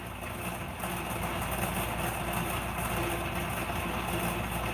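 Steady low mechanical hum, a little louder from about a second in.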